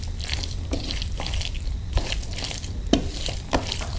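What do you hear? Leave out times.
A bare hand mashing and mixing spicy aloo bharta (mashed potato with onion and dried red chilli) with ghee on a steel plate, heard as a dense run of wet squishing and quick clicks.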